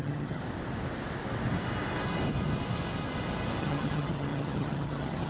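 Steady city street noise: a low, even rumble of traffic with wind on the microphone.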